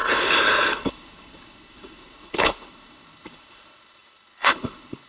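A soft breathy exhale lasting just under a second, then two sharp clicks about two seconds apart, the second followed by a couple of faint ticks.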